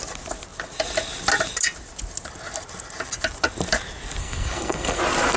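Rummaging in an RV's pass-through storage bay: scattered clicks and knocks of gear being shifted, with a sharper knock about 1.5 seconds in and another about 3.5 seconds in. Near the end there is a rustle of fabric as a round nylon-cased collapsible garbage can is pulled out.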